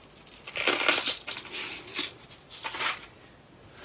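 Handling noise as jewelry pieces are moved about: a few short rustles and clicks, the strongest about a second in and near three seconds in.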